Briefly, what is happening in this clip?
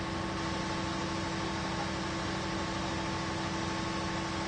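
Diesel engine of a standing passenger train idling: a loud, steady drone holding several constant tones, unchanged throughout.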